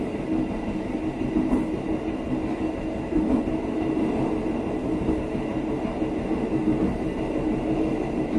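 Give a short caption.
A train running steadily along the track.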